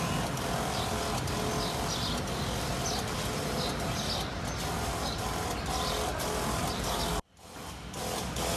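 Backpack sprayer running steadily and misting disinfectant with a hiss. The sound drops out briefly about seven and a half seconds in.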